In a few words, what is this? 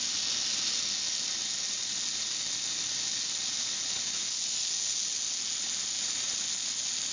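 dental handpiece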